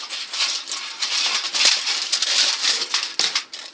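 Aluminum foil crinkling loudly and continuously as a sheet of it is handled and crumpled.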